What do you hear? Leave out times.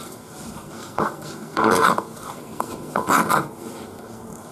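Knife cutting an apple into small pieces on a plastic cutting board.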